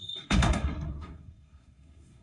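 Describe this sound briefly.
Hotel closet door pushed shut: a brief high squeak.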